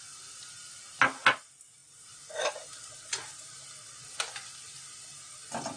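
Hot oil in a wok sizzling faintly around whole red chillies and cumin being fried dark brown, broken by sharp metal clinks and knocks of a wire skimmer and steel utensil against the pan. The two loudest knocks come close together about a second in, with more clatter near the end.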